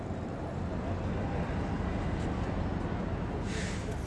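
Busy city street ambience: a steady rumble of traffic, with a short hiss near the end.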